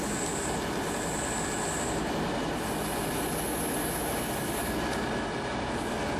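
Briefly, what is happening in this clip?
Inside a moving passenger train carriage: the steady rumble and clatter of the wheels on the rails.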